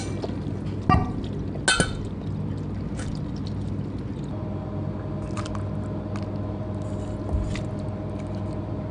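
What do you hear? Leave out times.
Kitchen knife slicing the white of a Japanese leek into fine shreds on a plastic cutting board.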